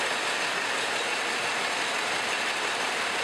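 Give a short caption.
Continuous-motion form-fill-seal packaging machine for microwave popcorn pouches, running at about 350 pouches a minute: a steady, even mechanical noise without let-up.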